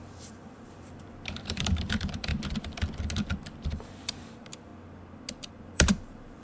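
Typing on a computer keyboard: a quick run of keystrokes begins about a second in and lasts about two seconds. A few scattered single clicks follow, one of them louder, about five and a half seconds in.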